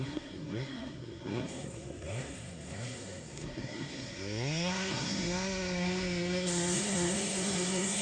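Chainsaw revving in quick repeated bursts, its pitch rising and falling about twice a second, then climbing about four and a half seconds in to steady high revs that hold.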